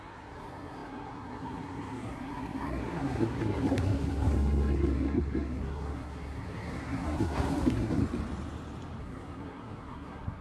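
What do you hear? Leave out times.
Road vehicles passing over the level crossing.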